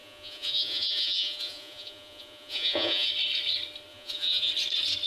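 A knife scoring deep cuts into raw chicken leg pieces: three slicing strokes, each about a second long with a scraping, rasping sound, the second beginning with a light knock.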